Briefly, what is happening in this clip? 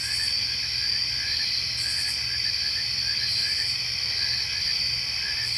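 Crickets and other insects chirping in a steady dusk chorus.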